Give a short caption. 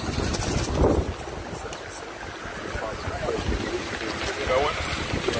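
Wind buffeting the microphone as a low, uneven rumble, with faint voices in the background.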